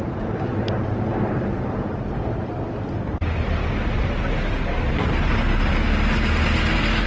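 Street traffic noise: motor vehicles driving past, with a steady low rumble. It grows louder in the second half as a box truck passes close by.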